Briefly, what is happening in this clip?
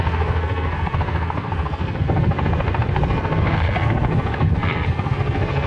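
Robinson R44 Clipper II helicopter hovering and moving low, its main rotor beating steadily over the running of its six-cylinder Lycoming piston engine.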